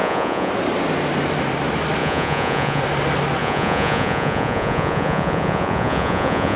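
Diesel engine of an open-class pulling garden tractor running hard under load, a loud steady drone. The high, hissy part of the sound falls away about three and a half seconds in.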